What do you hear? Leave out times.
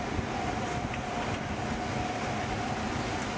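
Steady amusement-park din heard from a Ferris wheel gondola: a continuous even noise with a faint steady hum running through it.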